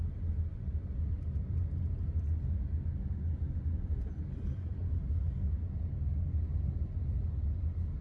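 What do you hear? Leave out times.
Low, steady rumble of a car driving along a street, heard from inside the car.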